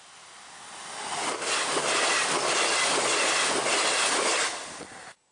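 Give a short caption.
A train approaching and passing close by at speed. A rush of noise swells and becomes a loud, rhythmic rattle of wheels on the rails.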